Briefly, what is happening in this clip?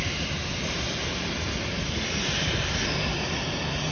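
Air Canada Rouge jet airliner's engines running with a steady, loud noise.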